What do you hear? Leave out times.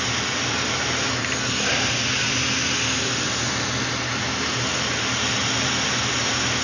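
Steady hiss of a hot air rework station's airflow, rising and falling a little.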